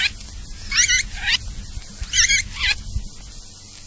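Short, warbling, high-pitched vocal-like samples from a 1992 hardcore rave record, three bursts about a second apart, over a low bass rumble.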